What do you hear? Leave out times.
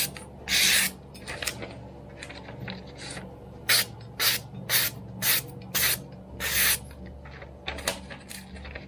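Freshly sharpened kitchen knife slicing through a sheet of catalogue paper in a paper-cutting sharpness test.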